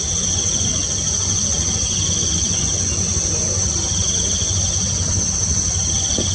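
Insect chorus: a steady high-pitched drone with a lower, pulsing trill that comes and goes every couple of seconds, over a low background rumble.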